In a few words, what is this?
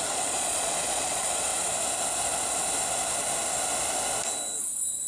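hair dryer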